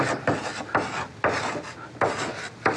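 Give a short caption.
Chalk writing on a chalkboard: about a dozen short scratchy strokes and taps in quick succession as letters are drawn.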